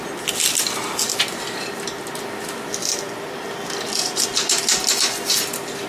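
Window screen frame rails and plastic corner keys being handled and pushed together: scattered light clicks and rattles, with one sharper click near the end.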